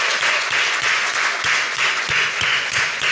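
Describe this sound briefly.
Audience applauding.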